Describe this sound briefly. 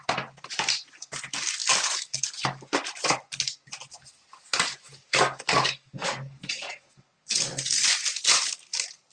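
A box of 2012-13 Upper Deck Artifacts hockey cards being opened and its foil-wrapped packs pulled out and stacked: repeated bursts of crinkling wrapper and rustling cardboard, with short pauses between handlings.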